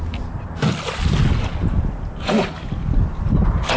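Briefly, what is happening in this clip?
UDI 022 Tylosaurus radio-controlled speedboat on the water.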